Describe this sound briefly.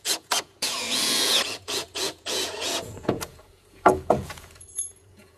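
Cordless drill driving screws into timber in repeated short bursts, its motor whine rising and falling with each pull of the trigger.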